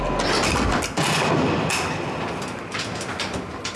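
Several metallic clicks and clunks as a human centrifuge's capsule is opened after a run, with a low machine hum that stops about a second in.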